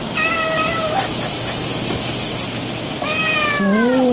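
Cats meowing for food set out in front of them: a short, steady meow about half a second in, then near the end a longer meow falling in pitch, overlapped by a lower, drawn-out cry.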